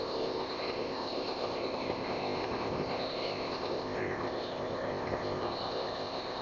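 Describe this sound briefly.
Handheld Trade Flame gas torch running with its jet flame on a laptop, a steady hissing roar.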